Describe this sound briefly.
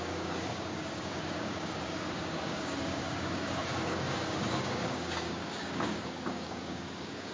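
Kobelco hydraulic crawler excavator working: its diesel engine runs steadily under load, its note stepping up and down as the hydraulics work, while the steel bucket scrapes and knocks against broken concrete and rubble, with scattered clatters of falling chunks.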